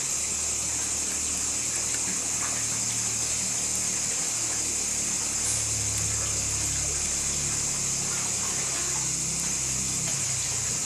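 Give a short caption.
Open wood fire of split bamboo and logs burning, with scattered small crackles and pops, over a steady high-pitched hiss and a low hum.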